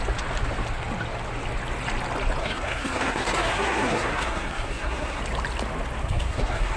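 Small sea waves lapping softly at the rocky shore, swelling a little about three and a half seconds in, over a steady low rumble.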